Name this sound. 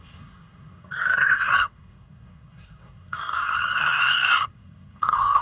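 chicken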